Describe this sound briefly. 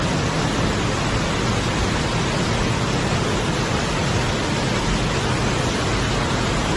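Waterfall pouring down a rocky gorge: a steady, unbroken rush of falling water.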